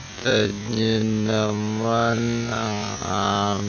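A low male voice held on one steady pitch in long drawn-out syllables, each lasting about a second or two, with short breaks between them.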